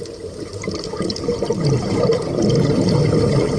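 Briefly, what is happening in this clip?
Scuba diver breathing through a regulator underwater.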